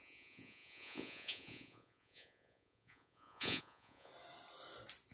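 A few brief soft taps as a small magnetic game stone is set down on a cloth-covered table, the loudest about three and a half seconds in; the stone does not snap onto its neighbours.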